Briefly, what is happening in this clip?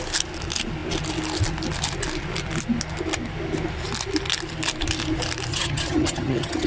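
Clear plastic packaging crinkling and rustling as it is handled, with many short, sharp crackles coming irregularly for most of the time.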